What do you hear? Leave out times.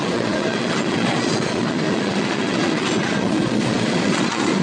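Freight train of tank cars rolling past.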